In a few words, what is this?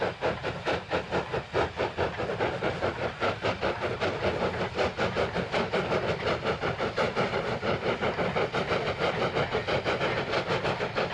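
steam locomotive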